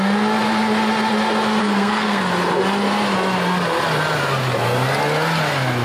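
Suzuki Vitara off-roader's engine revving hard under load as it drives through a deep muddy rut. The revs climb at the start, hold high and waver, then sag and rise and fall again near the end.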